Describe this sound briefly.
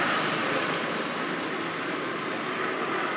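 Steady noise of road traffic, swelling and easing slowly as vehicles pass.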